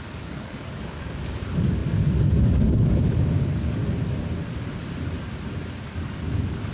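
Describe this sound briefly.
Thunder during a thunderstorm, over steady rain.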